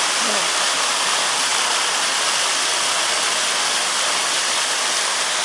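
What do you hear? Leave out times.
Floodwater rushing in a steady, loud torrent, pouring into a lane after heavy rain.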